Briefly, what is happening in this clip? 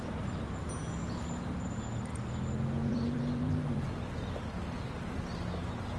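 A layered city ambience of steady traffic rumble.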